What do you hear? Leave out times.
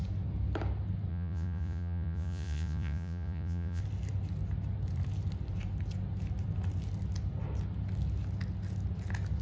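Orange slime being worked out of a clear plastic tub and squeezed by hand: scattered soft squishes and crackles, with a few sharp clicks.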